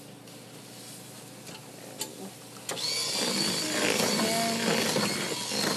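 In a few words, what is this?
hand mixer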